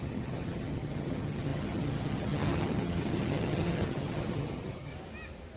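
Ocean surf on a sandy beach: a wave swells, breaks loudest about two and a half to three and a half seconds in, then washes back and fades, with wind rumbling on the microphone.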